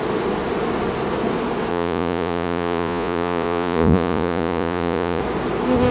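A crowd of honey bees buzzing steadily at a hive entrance. Single bees fly close by with a louder passing buzz about four seconds in and again near the end.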